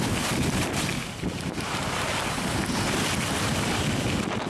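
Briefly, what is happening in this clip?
Wind buffeting the microphone of a camera carried on a fast descent of a ski piste.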